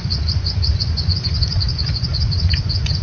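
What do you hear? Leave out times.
A steady, high-pitched insect trill with a rapid pulse runs over a low rumble.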